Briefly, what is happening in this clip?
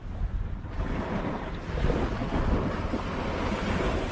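Wind gusting on the microphone over the wash of surf, rising and falling unevenly.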